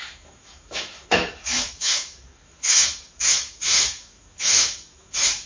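Aerosol can of engine enamel spraying in about ten short hissing bursts, a little over one a second, as a colour coat goes onto an engine block.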